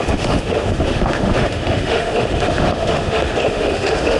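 Wind buffeting the microphone and a mountain bike rolling fast down a rough dirt track: tyre rumble over the ruts, with the bike rattling and clicking.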